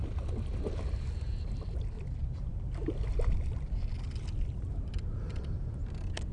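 Water splashing as a hooked largemouth bass is fought in to the bank, over a steady rumble of wind and handling on the microphone, with a sharp click about six and a half seconds in.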